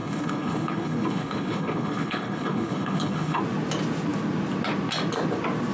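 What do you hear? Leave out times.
Scattered metallic clicks and clinks of tools on a bicycle crank as the drive-side crank arm is refitted on its square-taper spindle and its bolt tightened.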